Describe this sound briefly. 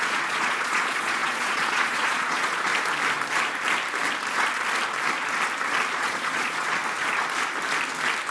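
A theatre audience applauding.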